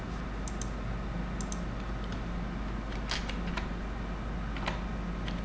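Computer keyboard being typed on: a handful of separate key clicks, slow and irregular, over a steady low hum.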